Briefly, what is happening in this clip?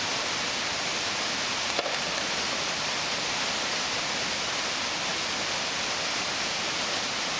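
Steady rushing roar of the flood-swollen Ottauquechee River pouring over a road and through the trees.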